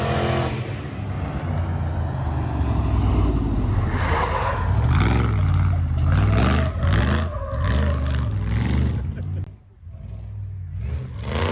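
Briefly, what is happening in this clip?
Off-road race truck's engine revving hard while driven, its pitch climbing and dropping over and over as the throttle is opened and closed.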